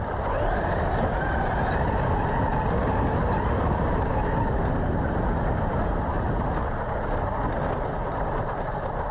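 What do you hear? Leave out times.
Brushless electric motors of RC monster trucks whining and repeatedly rising in pitch as they accelerate, over a steady loud rush of noise.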